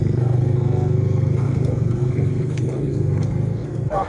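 A motor vehicle engine idling, a steady low hum with a fast even pulse, fading a little near the end.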